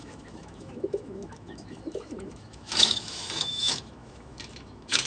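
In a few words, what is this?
pigeon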